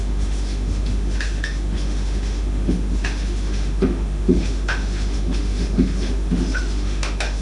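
Dry-erase marker writing on a whiteboard: a string of short, faint squeaky strokes as letters are drawn, over a steady low hum.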